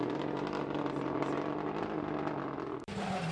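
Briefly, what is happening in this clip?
Rally car engines at full throttle, the engine note climbing and dropping back again and again as the car accelerates and changes gear.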